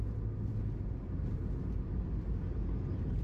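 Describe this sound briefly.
Steady in-cabin road noise of a car cruising on a toll road: a low, continuous rumble of tyres on bare concrete pavement, with the car's engine humming underneath.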